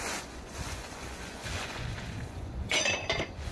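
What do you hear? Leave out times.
Dry leaves and forest litter crunching as scrap metal is pulled out of a buried pile by hand.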